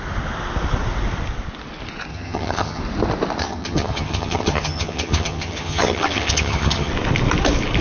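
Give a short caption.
Cannondale mountain bike rolling over a dirt and gravel path, with irregular clicks and rattles from the bike over the rough surface.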